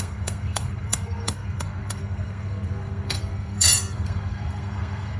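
A quail egg's shell tapped again and again on a hard edge to crack it: a quick run of about ten sharp taps, about four a second, then a louder brief crackle a little past the middle. A steady low hum runs underneath.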